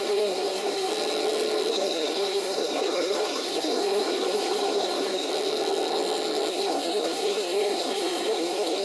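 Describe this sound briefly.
CNC-controlled fused-filament 3D printer running as it extrudes plastic: a steady whine over a rough, rasping mechanical noise, shifting a little in pitch at a few points.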